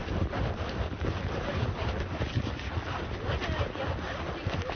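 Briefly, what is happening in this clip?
Wind rumbling on the phone's microphone, with scattered light knocks and rustles from movement.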